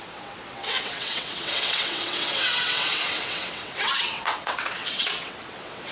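LEGO NXT servo motors of a colour-sorting ball catapult whirring in spells as the mechanism turns and loads, with a run of sharp plastic clacks from the catapult arm about three and a half to four and a half seconds in.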